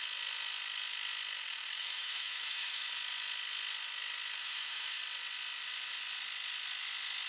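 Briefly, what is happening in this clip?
Multi-needle embroidery machine running a satin stitch: a steady, even stitching noise as the hoop moves under the needle.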